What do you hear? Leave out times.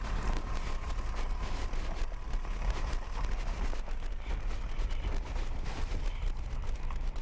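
Steady low rumble of a car being driven along a road, with engine and tyre noise heard from inside the cabin.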